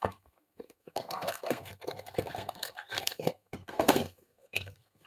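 Plastic craft-paint bottles being pulled out of a clear vinyl zippered bag: irregular clicks and knocks of bottles against each other and the table, with rustling of the vinyl bag as hands reach in.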